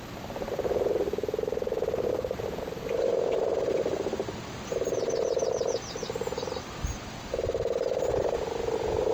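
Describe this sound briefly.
Common frogs calling in a spawning chorus.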